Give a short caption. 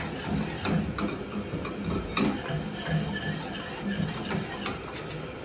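Wire whisk stirring hot chocolate in a metal saucepan.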